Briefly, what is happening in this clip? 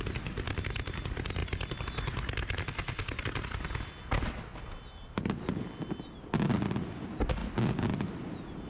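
Fireworks display.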